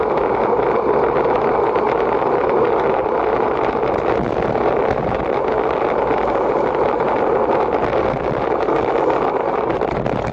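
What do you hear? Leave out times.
Steady rush of wind and tyre noise from a racing bicycle moving at speed, with wind blowing on the microphone.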